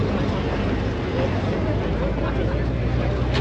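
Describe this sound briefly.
Indistinct voices of people chatting in the background over a low steady rumble.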